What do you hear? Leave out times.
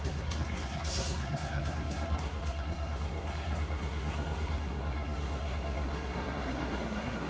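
Diesel locomotive air horn sounding at a grade crossing.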